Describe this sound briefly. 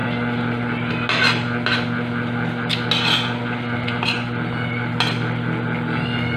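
Cutlery clinking sharply on plates during a meal, a few scattered clicks, over a steady mechanical droning hum.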